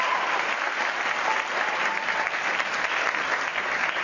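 Audience applauding steadily, a dense clapping from many hands.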